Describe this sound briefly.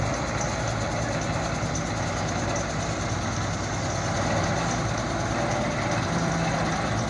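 Combine harvester's engine running steadily as the machine drives slowly through shallow water, growing louder as it comes closer.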